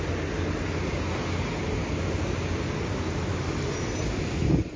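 Road traffic: a motor vehicle engine running close by gives a steady low hum as an SUV drives past, and the sound drops away suddenly near the end.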